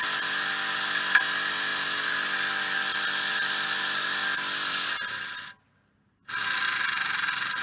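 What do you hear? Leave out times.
Miniature three-cylinder steam engine running fast with a steady high whir and hiss.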